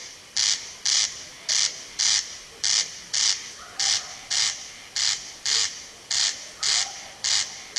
field nearby lake Luodis, Lithuania - the endless corn crake
a lone corn crake (crex crex) marks his territory
Utenos apskritis, Lietuva, 20 June 2013, 22:45